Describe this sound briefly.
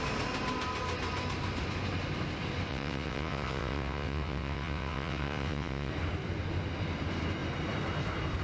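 Diesel-hauled freight train approaching and passing.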